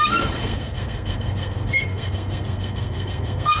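Shoe being brushed by hand: faint, quick, evenly repeated rubbing strokes, several a second. Short high-pitched tones break in near the start, about two seconds in, and just before the end.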